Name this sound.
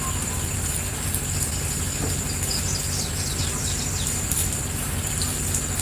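insects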